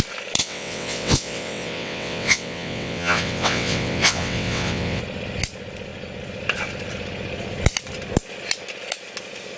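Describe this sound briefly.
Pumpkin seeds roasting in a clay pan over a wood fire.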